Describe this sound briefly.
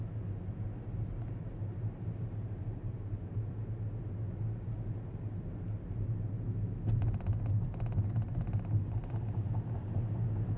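Car rumbling steadily as it drives, heard from inside, with the low drone of engine and tyres.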